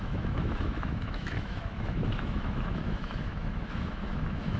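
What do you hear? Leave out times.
Wind buffeting the microphone: a steady, dense rumble with a rushing hiss above it.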